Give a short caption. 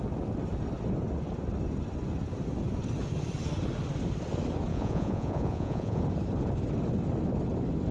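Loud, steady wind buffeting the phone's microphone, a low rumbling rush with no break.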